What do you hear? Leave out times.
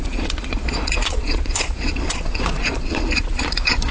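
A person chewing and biting into a crumb-coated sausage bread close to the microphone: a steady run of small sharp clicks and crackles from the mouth and the crusty coating.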